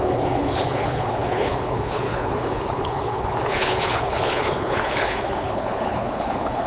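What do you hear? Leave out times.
Steady low outdoor background rumble in the woods.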